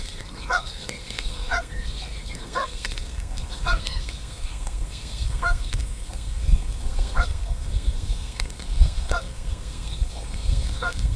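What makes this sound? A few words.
goose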